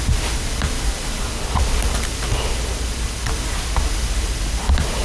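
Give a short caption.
Irregular clicking and tapping on a laptop.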